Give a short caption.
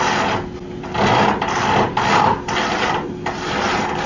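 Fabric Roman shade being hauled up by hand.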